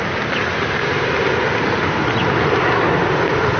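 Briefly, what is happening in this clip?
Steady jet engine noise from a twin-engine Boeing 757 moving away down the runway, heard at a distance.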